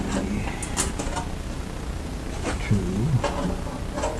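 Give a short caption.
Pencil scratching and small taps and knocks as a white box is marked and handled on a workbench, over a steady low hum.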